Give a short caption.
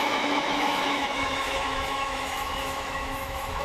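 Freightliner Class 66 diesel locomotive, a two-stroke EMD V12, approaching and running through a station with a long freight of box wagons.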